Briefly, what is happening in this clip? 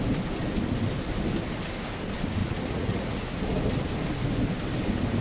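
Steady rain pattering on a wet surface, a continuous even hiss. Under it, a low rumble swells and fades several times.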